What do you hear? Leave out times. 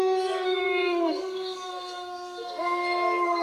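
A pack of wolves howling in chorus: several long, overlapping howls at different pitches, some sliding downward.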